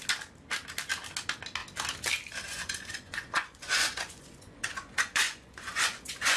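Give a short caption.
Flat steel scraper blade scraping loose, flaking plaster and paint off a damp-damaged wall in quick repeated strokes, the metal edge rasping over the hard surface, with short pauses between runs of strokes.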